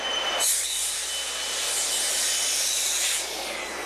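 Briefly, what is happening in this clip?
Ruwac silo central vacuum's 5 HP regenerative blower running, a loud rush of air through the hose with a steady high whine.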